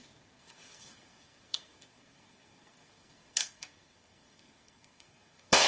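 Umarex HDP50 .50-calibre CO2 pistol firing one 12.5 mm steel ball: a single loud, sharp shot near the end, followed by a brief metallic ring as the ball hits and punches through the tin can. Before it come a few lighter clicks as the pistol is handled.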